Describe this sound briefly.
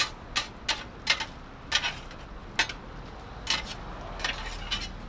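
Metal griddle scrapers clacking and scraping on a flat steel griddle while stir-fried noodles in sauce are tossed and gathered.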